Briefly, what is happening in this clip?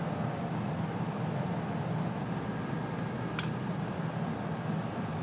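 Steady low machine hum.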